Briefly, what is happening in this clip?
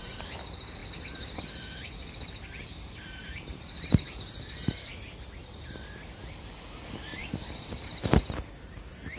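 Footsteps tramping through dense weeds, with leaves and stems brushing and snapping at irregular moments.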